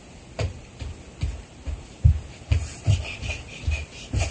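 A small child's feet thudding on the floor while dancing and jumping: an uneven run of dull thumps, a few a second, starting about half a second in.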